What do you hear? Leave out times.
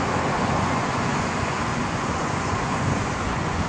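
Road traffic noise: cars driving past on the road, a steady wash of tyres and engines with individual passing engines rising and fading now and then.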